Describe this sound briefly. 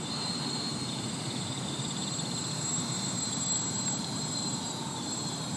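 Small quadcopter's electric motors and propellers whining steadily over a low rumble. The high whine wavers slightly in pitch a couple of times.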